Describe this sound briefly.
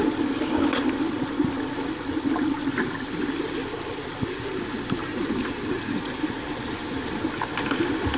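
Underwater hockey play heard from beneath the pool's surface.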